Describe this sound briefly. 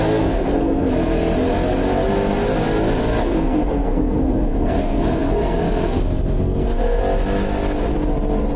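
V8 muscle-car engine and exhaust accelerating hard in a road tunnel.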